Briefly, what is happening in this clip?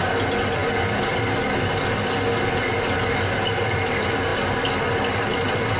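Water refilling a 1984 Crane toilet tank through an old 400 fill valve: a steady hiss of running water with a faint whistle of several held tones.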